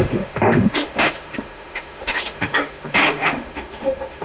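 Irregular knocks, clicks and rustling of someone moving about and handling things, louder in the first half and thinning out near the end.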